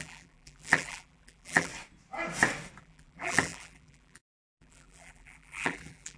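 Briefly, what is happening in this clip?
Knife chopping vegetables on a cutting board.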